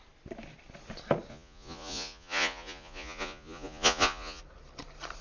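Paper and plastic packaging rustling and crinkling as it is handled, with scattered sharp clicks, the loudest about four seconds in.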